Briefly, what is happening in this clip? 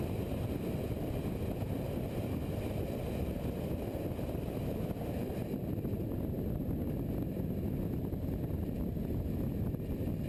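Steady rumble of wind rushing past a motorcycle-mounted camera, mixed with the drone of the motorcycle at cruising speed on an open road.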